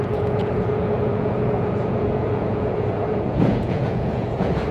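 Electric commuter train running, heard from inside the carriage: a steady rolling rumble with a steady whine that drops out about three and a half seconds in, just as a single loud clack sounds.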